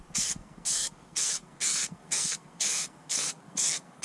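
Aerosol can of high-temperature spray adhesive spraying in short bursts, about two a second, coating a plywood panel.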